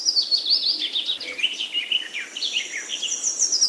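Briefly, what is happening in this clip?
Birds singing and chirping: many quick trills and downward-sweeping calls overlapping in waves, with a couple of short lulls.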